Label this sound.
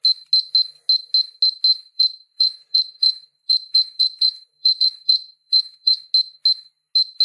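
dosimeter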